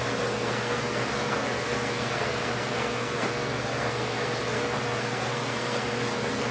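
A steady mechanical hum with a hiss over it, unchanging throughout, and one faint click near the end.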